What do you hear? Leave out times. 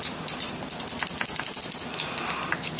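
A paper leaf cut-out being crinkled by hand and dabbed with a small ink pad.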